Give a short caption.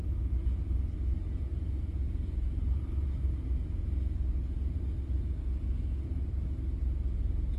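Car engine idling steadily, heard from inside the stationary car's cabin as a low, even hum.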